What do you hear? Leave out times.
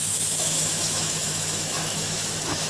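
Masala-marinated fish sizzling as it is laid on a wire grill over glowing charcoal.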